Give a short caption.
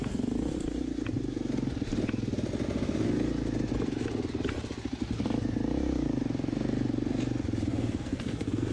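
Enduro dirt bike engine running and revving as the bike crawls over rocks, with scattered sharp knocks.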